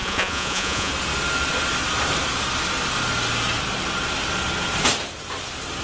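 Kubota DC-70G combine harvester's diesel engine running steadily as the tracked machine climbs the loading ramps onto a truck bed, with one brief sharp sound about four and a half seconds in.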